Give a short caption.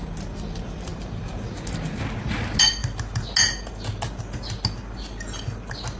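A metal fork mashing sliced bananas in a glass bowl, with scattered clinks and knocks of the fork against the glass.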